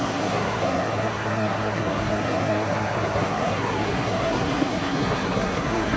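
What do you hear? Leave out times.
Daikin E-series inverter air conditioner outdoor units running: a steady hum with several held tones from the compressors over the rush of the fans' airflow.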